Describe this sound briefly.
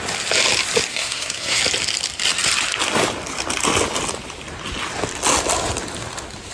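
Irregular crunching and rustling of hikers walking up a forest trail: footfalls on dry ground and the rustle of packs and clothing, with a few sharper crunches.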